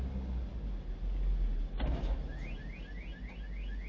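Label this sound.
car collision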